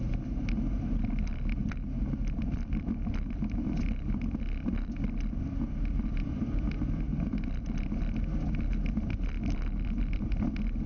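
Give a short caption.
Autocross race car's engine at full race pace, heard from inside the car, its note rising and falling with throttle and gear changes. Over it runs a constant rattle of rapid clicks and knocks from the car working over the dirt track.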